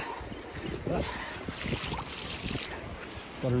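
Wind noise rumbling on a handheld phone's microphone, with a few short sounds of a man's voice and speech starting near the end.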